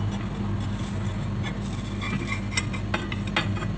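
Metal spatula clinking and scraping against a frying pan as pancakes are turned: one sharp clink at the very start, then a few lighter clicks about three seconds in, over a faint steady hum.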